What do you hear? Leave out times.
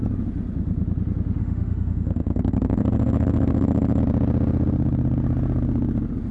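Triumph Scrambler 1200 XC's 1200 cc parallel-twin engine running at low throttle in slow traffic.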